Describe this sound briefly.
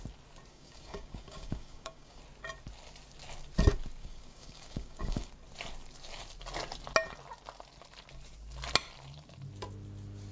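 A spoon stirring a wet mixture of grated zucchini, sweet potato, eggs and flour in a glass bowl, with irregular knocks and clicks as the spoon hits the bowl.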